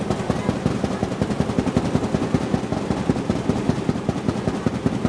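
Loud, fast, driving drumbeats at about four to five hits a second, the rapid percussion of a cheerdance routine, heavily distorted in the recording.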